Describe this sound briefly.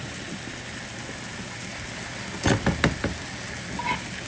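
Sausages sizzling as they fry in a pan, a steady hiss, with scattered clicks and scrapes of a metal slotted spatula against the pan as they are turned.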